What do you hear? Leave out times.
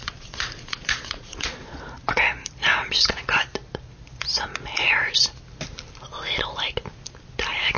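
Crinkling and a quick series of sharp clicks from hands handling objects right at the microphone.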